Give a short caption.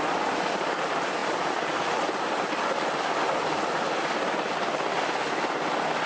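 SH-60 Seahawk helicopter flying overhead, its rotor and twin turboshaft engines making a loud, steady, unbroken din.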